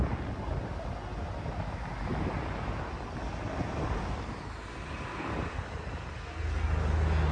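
Wind buffeting the microphone over a steady low engine rumble, which swells from about six and a half seconds in and drops away just before the end.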